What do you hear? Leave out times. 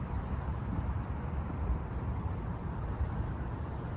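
Steady city traffic noise from the surrounding roads: a continuous low rumble with no distinct passing vehicles.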